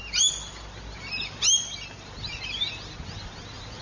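A bird calling: two short, loud calls about a second and a quarter apart, with softer chirping between them, over a low steady rumble.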